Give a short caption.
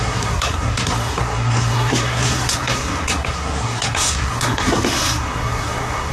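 Scattered light clicks from the buttons of a bench component tester being pressed, a dozen or so at uneven intervals, over a low steady hum.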